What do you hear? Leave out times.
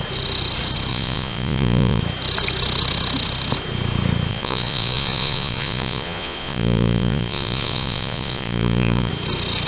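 Domestic cat purring steadily.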